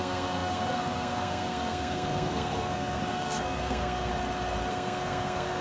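A С25-4 four-sided planer-moulder running idle with no wood being fed, its electric cutter spindle turning at speed: a loud, steady machine hum over two constant tones.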